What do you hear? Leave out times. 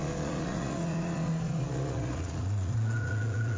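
Polaris RZR side-by-side's engine running under way, heard from inside the open cab.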